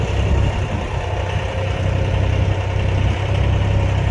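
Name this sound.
tractor engine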